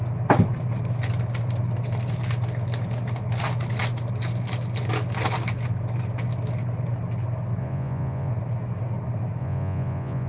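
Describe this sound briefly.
Handling a trading-card hobby box and tearing into its foil-wrapped pack.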